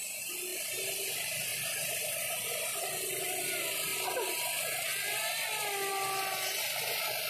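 Radio-controlled model planes, a model F-22 Raptor jet and a model Piper Cub, flying overhead: a steady high hiss and buzz of their motors that grows a little louder toward the middle, with a few faint falling tones partway through.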